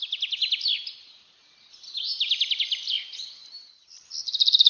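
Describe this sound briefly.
A small bird singing.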